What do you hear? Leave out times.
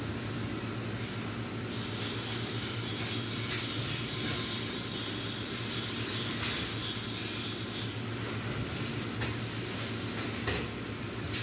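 Steady electrical hum and machine rumble of welding-shop equipment, with scattered clicks and ticks.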